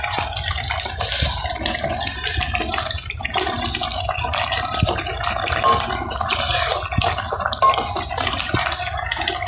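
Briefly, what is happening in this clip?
A ladle stirring a pot of simmering asam pedas curry over a steady watery hiss.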